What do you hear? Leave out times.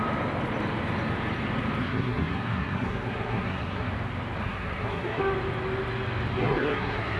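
Norfolk Southern diesel locomotive approaching slowly, its engine running as a steady low rumble that grows gradually louder.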